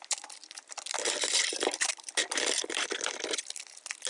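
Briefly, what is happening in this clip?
Paper, tape and plastic crinkling and rustling as a homemade taped stick and its attachments are handled, with small clicks and clinks of hard parts. The sound comes in irregular spells with short pauses between.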